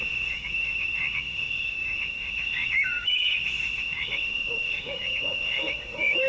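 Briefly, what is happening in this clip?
Wild animal calls.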